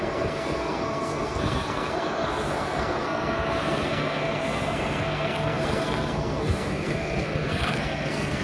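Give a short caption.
Road train truck's diesel engine running steadily, a constant hum over an uneven low rumble.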